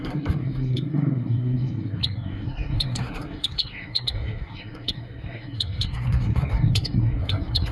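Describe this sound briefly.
Female Himalayan goldfinch giving short, sharp 'pit pit' call notes, singly and in quick clusters of two to four.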